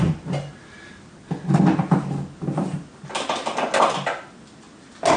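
Irregular handling noises around a lawn mower: knocks, scrapes and rustling as parts are handled and wiped with a rag, with a sharp knock near the end.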